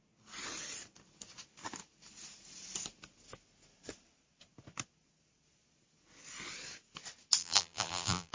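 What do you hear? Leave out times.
Rotary cutter blade slicing through layered cotton fabric along the edge of an acrylic ruler on a cutting mat.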